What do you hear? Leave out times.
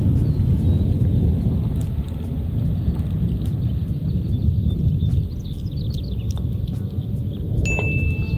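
A dog barking repeatedly.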